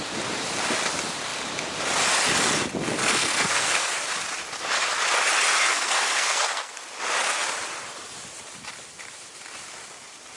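Skis hissing and scraping over snow with wind rushing over the camera's microphone. The noise swells a few seconds in and eases off toward the end.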